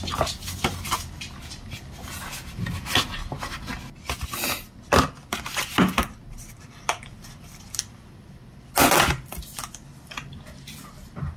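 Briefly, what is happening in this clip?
Plastic film lids being peeled off ready-meal trays: irregular crinkling, crackling and tearing of the thin packaging film, in scattered bursts as the lids stick and tear.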